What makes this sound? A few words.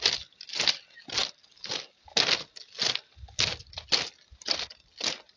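footsteps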